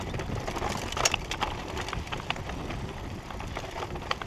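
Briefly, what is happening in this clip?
Mountain bike riding down a rough dirt singletrack: tyres crunching over dirt and loose stones, with sharp clicks and clatters from the bike jolting over bumps.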